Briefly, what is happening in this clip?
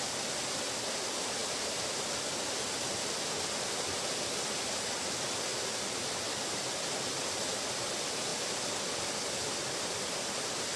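Small waterfall spilling over a stone weir and splashing into a pool: a steady, even rush of falling water with no breaks.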